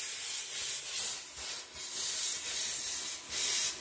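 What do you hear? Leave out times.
Plasma cutter cutting through the steel wall of a tank.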